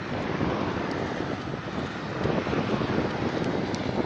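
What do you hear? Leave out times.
Wind rushing over a phone microphone carried on a bicycle ridden at speed: a loud, steady rush that swells and dips.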